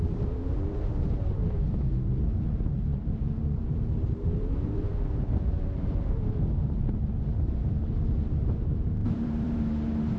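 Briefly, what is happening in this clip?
Jet ski engine running at speed, over the rush of water and spray with wind on the microphone.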